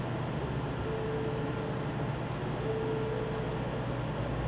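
Steady rush of air from a skin-cooling machine blowing cold air during laser tattoo removal, with a faint tone that sounds for about a second roughly every two seconds.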